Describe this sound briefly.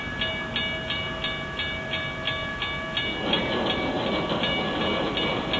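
A bell rings in a steady, even rhythm as a Norfolk Southern diesel freight train approaches.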